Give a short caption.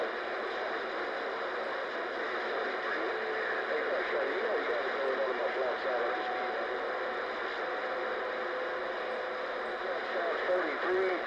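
CB radio receiver in rough band conditions: a steady rushing static.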